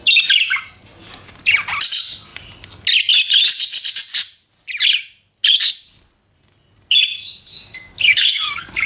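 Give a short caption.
Budgerigars chattering.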